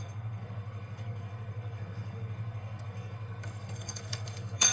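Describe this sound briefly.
A steady low hum runs throughout.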